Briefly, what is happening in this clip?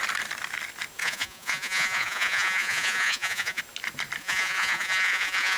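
Hand-cranked 3D-printed plastic differential turning: its plastic bevel gears click and rattle continuously as the teeth mesh.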